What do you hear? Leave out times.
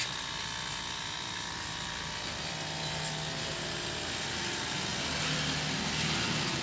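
Pond pump and filter running with water moving through them.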